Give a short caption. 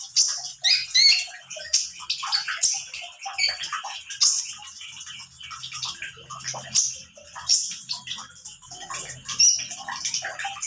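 Male konin (Van Hasselt's sunbird) singing full out ('nembak'): a rapid string of short, high twittering chirps and trills with hardly a break, over trickling water.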